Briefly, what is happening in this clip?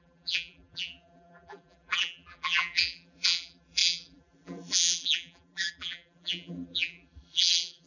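Budgerigars chirping.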